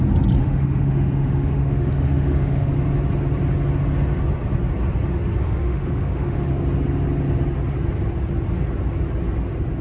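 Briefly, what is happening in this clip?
Range Rover's engine and tyre noise heard from inside the cabin while cruising on a highway, a steady hum with a low engine note.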